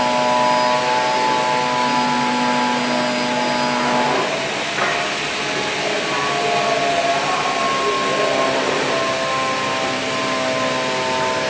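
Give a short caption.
Steady whir of running machinery.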